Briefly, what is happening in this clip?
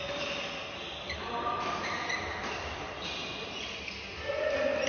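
Badminton rally: sharp racket-on-shuttlecock hits at an irregular pace, echoing in a large hall, with players' voices.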